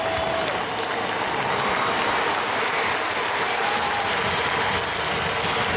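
Large stadium crowd applauding and cheering, a steady dense wash of clapping and voices, with a few faint held tones sounding over it.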